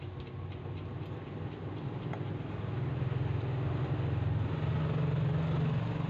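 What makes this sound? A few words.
vehicle engine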